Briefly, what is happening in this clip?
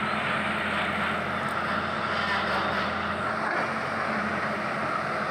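Diesel engine of a tracked hydraulic excavator running steadily under work.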